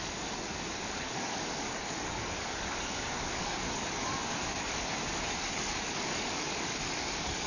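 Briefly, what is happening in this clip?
Ocean surf breaking and washing up a sandy beach: a continuous rushing of water that swells louder as waves come in and eases between them.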